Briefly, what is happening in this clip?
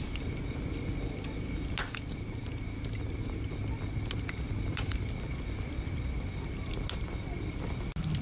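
Crickets chirping steadily in a high, even drone.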